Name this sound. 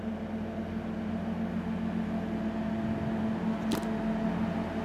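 rail grinder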